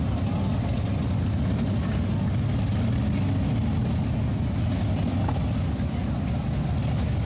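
Several cruiser and touring motorcycles, engines rumbling at low revs, pulling out one after another at walking pace.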